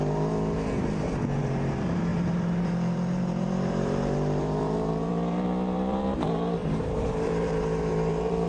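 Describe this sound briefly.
Aprilia Tuono V4 1100's V4 engine under way, loud, its pitch climbing under acceleration and dropping back again and again.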